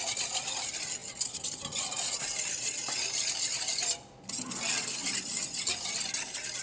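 A wire whisk scraping and swishing rapidly around a stainless steel bowl, beating thin sauce of rice vinegar, soy sauce and sugar until the sugar dissolves. It pauses briefly about four seconds in, then carries on.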